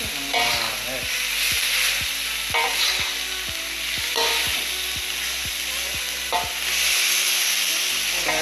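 Shredded chicken and mushrooms sizzling in a hot wok while a metal spatula stirs and scrapes them, with four sharper knocks of the spatula against the pan.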